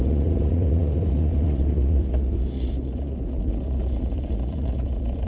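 Honda CRX's 1.6-litre DOHC VTEC four-cylinder engine, fitted with an aftermarket exhaust, running steadily while the car is driven, with road noise, heard from inside the cabin. Its low drone drops away about two seconds in.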